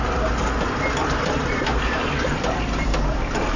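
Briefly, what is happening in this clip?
Truck's diesel engine running with a steady low rumble as the truck moves slowly over rough, potholed ground, with scattered clicks and rattles.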